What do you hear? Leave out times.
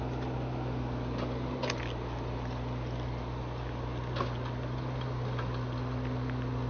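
A steady low mechanical hum throughout, with scattered short light clicks over it.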